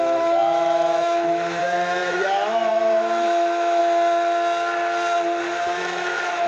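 Immersion blender motor running at power, blending a banana shake: a loud, steady whine whose pitch wavers as the blades churn through the fruit, dipping and recovering near the end.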